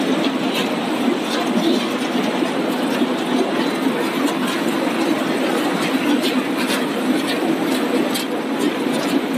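Snack chip production line machinery running: conveyor belts and their drive motors make a steady, dense mechanical noise, with a few faint clicks.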